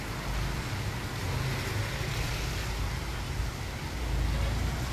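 Road traffic passing on a wet street in heavy rain: a steady low rumble of engines under an even hiss of rain and wet tyres, swelling a little about four seconds in.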